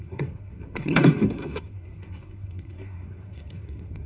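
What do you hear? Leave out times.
Kitchen tongs handling chicken wings onto a plate.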